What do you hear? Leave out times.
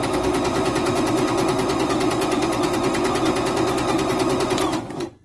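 CNY E960 computerised sewing and embroidery machine in sewing mode, stitching a decorative pattern at a fast, steady rate.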